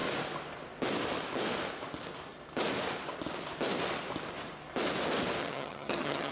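Pyrofactory Hot Show compound firework cake firing shot after shot: a sudden bang about once a second, with lighter shots in between, each trailing off over about a second.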